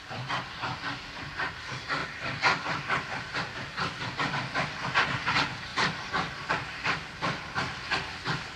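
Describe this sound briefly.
Two Victorian Railways K class 2-8-0 steam locomotives, K190 and K153, double-heading a train away from a stand. Their exhaust beats quicken and grow louder as the train gathers speed and comes closer, over a steady hiss of steam.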